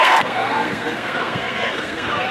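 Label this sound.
crowd voices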